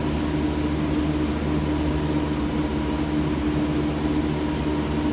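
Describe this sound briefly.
A steady mechanical hum with a clear low tone, unchanging throughout.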